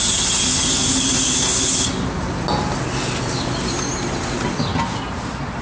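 Aerosol can of carburetor cleaner sprayed through its straw into an intake manifold's EGR port: one steady hiss of about two seconds that cuts off sharply. A single click follows, then the faint rub of a rag wiping the manifold.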